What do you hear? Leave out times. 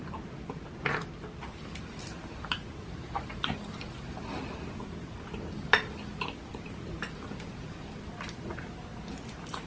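Close-up chewing and soft, wet mouth sounds of eating spoonfuls of champorado, a sticky chocolate rice porridge.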